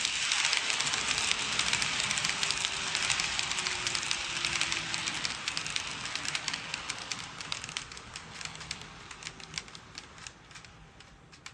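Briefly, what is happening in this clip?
KATO N-gauge E235-1000 series model train running on the layout track: a dense rattle of small wheels clicking over the rail joints, with a faint motor whine.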